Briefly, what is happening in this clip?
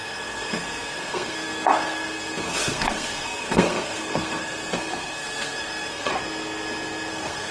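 FDM 3D printer running mid-print, a quiet steady hum of several tones from its motors and hotend cooling fan.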